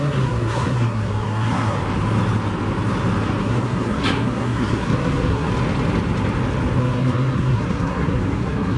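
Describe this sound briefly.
Heavy truck's diesel engine running steadily over constant traffic and site noise.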